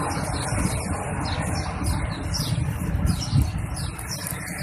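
Small birds chirping many times in quick succession, high and short, over a low rumble.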